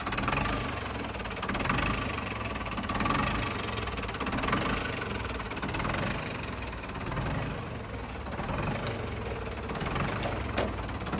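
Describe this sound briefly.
Nuffield tractor's diesel engine running.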